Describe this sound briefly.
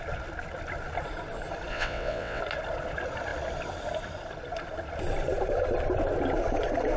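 Underwater sound heard through a GoPro housing: muffled bubbling and hiss of scuba divers breathing through their regulators and exhaling bubbles, with a few sharp clicks.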